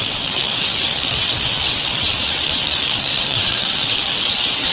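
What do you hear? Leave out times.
Steady outdoor ambience carried by an even, high-pitched insect chorus of crickets, with a few faint ticks.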